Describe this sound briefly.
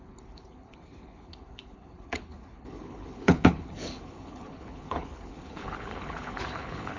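Chicken and sliced onions sizzling loudly and steadily in a frying pan.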